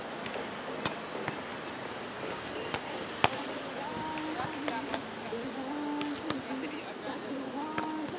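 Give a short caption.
A beach volleyball being struck by hands and forearms during a rally.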